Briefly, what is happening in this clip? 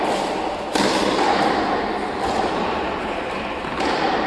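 Tennis balls bouncing on an indoor court and being struck by rackets.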